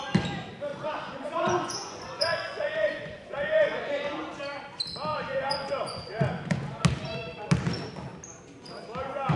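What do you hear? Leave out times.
Basketball game sounds in a large sports hall: a basketball bouncing on the wooden floor among players' and spectators' indistinct shouts and calls, echoing in the hall.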